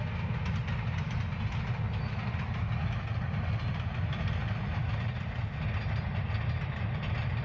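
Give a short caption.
Diesel-hauled passenger train crossing a girder bridge.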